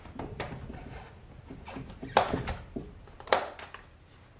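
Aluminum motorcycle side case being fitted onto its metal rack: a run of light knocks and clatters, with two loud clunks about two and a half and three and a half seconds in.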